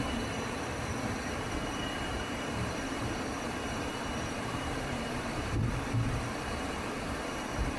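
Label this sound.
turboprop engine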